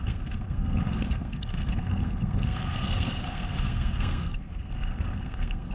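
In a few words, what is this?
wind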